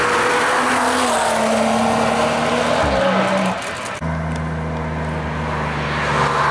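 Track-day hatchback engines heard from the trackside: a BMW 1 Series running at a steady note through a curve, its pitch shifting about two and a half seconds in, then an abrupt cut about three and a half seconds in to an Audi A1's engine droning steadily as it approaches.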